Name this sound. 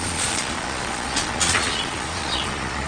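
bird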